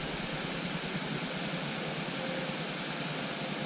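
Steady rush of water spilling over a low dam into the pool, an even hiss with no changes.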